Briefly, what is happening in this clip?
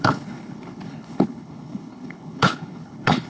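Schrade SCHF1 fixed-blade knife chopping into hard, dead wood.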